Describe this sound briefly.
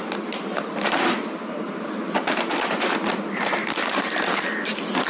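Clear plastic wrapping of an art kit crinkling and crackling as it is handled.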